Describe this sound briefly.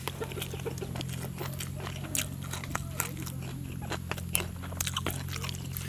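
Close-up mouth sounds of a person eating sticky rice and fresh raw greens: wet chewing, lip smacks and small crunchy bites, over a steady low hum.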